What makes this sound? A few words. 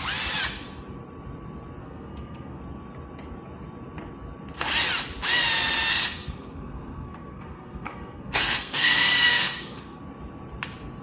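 cordless drill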